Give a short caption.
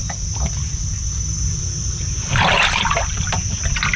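Water splashing and sloshing in a shallow plastic tub as a hand grabs at live catfish and the fish thrash.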